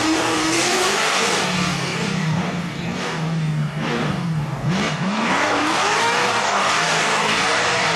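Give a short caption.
Chevrolet V8 of a Firenza Can Am rally car with a side-exit exhaust, very loud, revving hard and rising and falling in pitch as it accelerates, lifts and changes gear along a rally stage.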